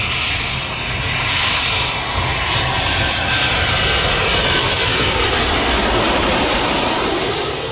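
Twin-engine jet airliner passing low on landing approach: its engine noise builds to a peak about six and a half seconds in, with a whine that falls in pitch as it goes by, then begins to fade.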